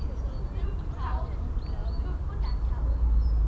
refrath, siegenstrasse, bahnübergang
morgens am bahnübergang, passanten, schulkinder, vorbeifahrt von zwei bahnen
soundmap nrw: social ambiences/ listen to the people - in & outdoor nearfield recordings